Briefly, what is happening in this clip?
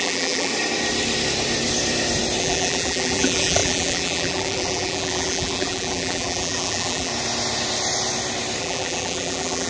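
Rail-mounted rock-cutting saw running steadily, a motor drone with several held tones.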